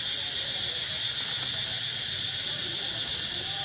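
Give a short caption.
Steady chorus of insects: an even, high-pitched drone that holds without a break.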